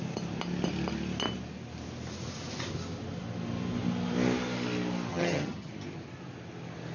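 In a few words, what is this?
motor vehicle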